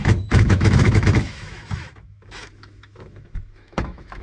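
Cordless DeWalt impact tool hammering in a fast, rattling burst on the sun-visor bolts. It stops about one and a half seconds in. A single sharp knock follows near the end.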